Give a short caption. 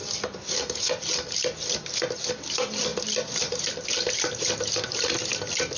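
Hand whisk beating a wet mix of oil, sugar and curd in a stainless steel pot: fast, steady, rhythmic clinking of the wire against the steel, with wet stirring between.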